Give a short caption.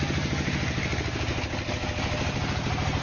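A sawmill engine running steadily at idle with a rapid, even chugging.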